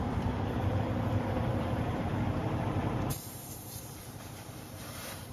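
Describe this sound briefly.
Semi-truck tractor's diesel engine idling steadily.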